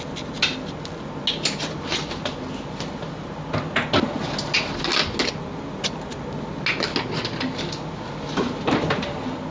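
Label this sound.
aluminium foil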